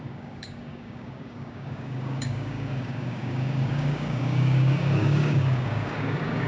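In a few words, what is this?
vehicle engine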